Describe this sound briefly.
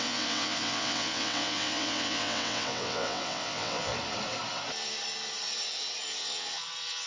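Power tools cutting: an electric jigsaw sawing through plywood.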